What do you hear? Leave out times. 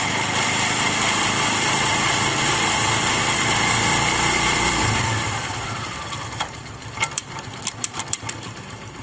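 Honda CD 70 motorcycle's small single-cylinder four-stroke engine running on a test after a front sprocket repair.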